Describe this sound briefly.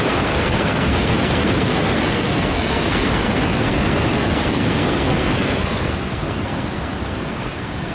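Ocean surf washing onto a beach, a steady rush of waves.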